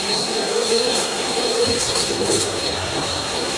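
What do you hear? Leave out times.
Bissell upright vacuum cleaner running on carpet: a steady motor whine with occasional short crackles.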